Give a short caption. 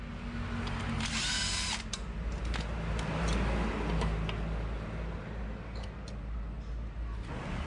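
Cordless drill-driver whirring in short runs, with sharp clicks and rattles of parts being handled.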